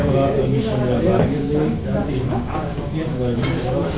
köln, maastrichter str., king wah - chicken canton style, hassle
22.04.2009 19:45 chicken kanton style. the owner argues with his son.